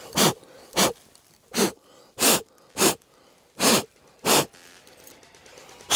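A person breathing hard in seven sharp, noisy puffs, about one every two-thirds of a second.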